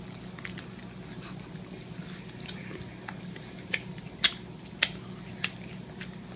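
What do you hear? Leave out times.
A toddler chewing and smacking his lips on rotisserie chicken eaten with his fingers: soft wet mouth clicks.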